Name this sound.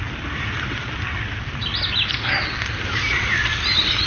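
bird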